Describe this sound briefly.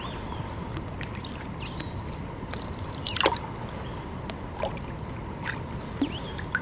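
Canoe paddling on calm lake water.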